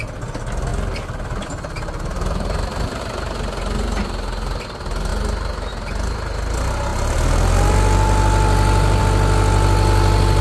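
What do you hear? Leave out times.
Mahindra Yuvo Tech+ 575 DI tractor's diesel engine running as it pulls a trailer loaded with mud.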